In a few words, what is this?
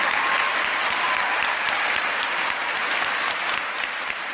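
audience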